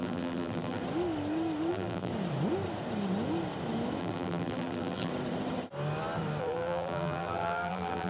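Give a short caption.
Car engine idling with a steady hum and a few short revs.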